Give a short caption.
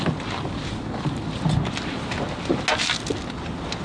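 Car doors being handled: three sharp knocks over a low, steady background.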